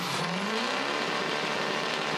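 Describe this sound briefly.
Ford Super Duty diesel pickup doing a burnout, tires spinning on the pavement.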